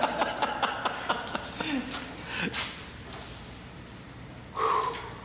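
Light clicks and taps of a screwdriver working at a motorcycle's handlebar, with a muffled voice early on. About four and a half seconds in comes a short startled vocal sound, like a gasp.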